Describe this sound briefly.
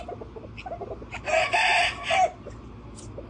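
Gamecock roosters crowing in turn, about eight crows.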